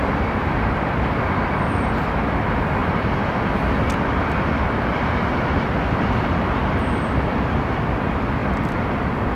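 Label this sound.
traffic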